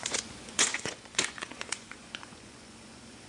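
Clear cellophane bag crinkling in the hands as it is handled and opened, a run of irregular crackles that stops about two and a half seconds in.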